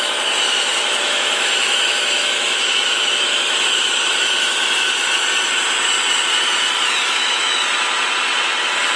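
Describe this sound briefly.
Radio-controlled model construction machinery running: the electric motors and drive gears give a steady, high whine made of several tones at once, with little change in level.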